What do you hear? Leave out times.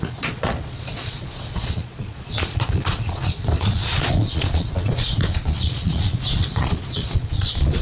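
A sheet of white paper being folded by hand: irregular rustling and crinkling with short, sharp creasing swipes.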